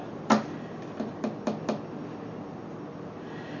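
One sharp knock about half a second in, then four lighter taps over the next second and a half, from a buckeye and the parts of a mini drill press being handled on its metal table.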